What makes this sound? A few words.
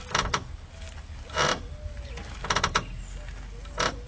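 swing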